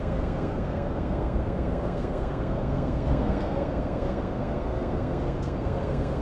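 Steady Manhattan street ambience: a continuous low rumble of traffic and city noise.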